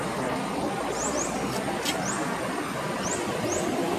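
Short, high rising chirps of small birds repeating every half second or so over a steady background noise of outdoor ambience.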